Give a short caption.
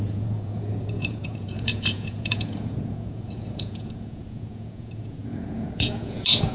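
Handling of a plastic model airliner in its moulded plastic packaging tray: scattered plastic clicks, taps and scrapes.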